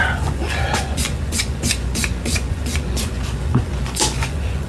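A run of light, evenly spaced clicks, about three a second, then two sharper knocks near the end: hand work at a metal lathe while a freshly cut thread is checked over measuring pins.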